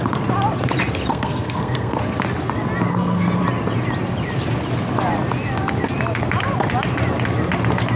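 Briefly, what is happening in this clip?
Tennis ball struck by racquets and bouncing on a hard court.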